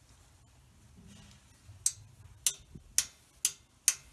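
A series of about five sharp clicks, roughly two a second, starting about two seconds in, over a low steady rumble.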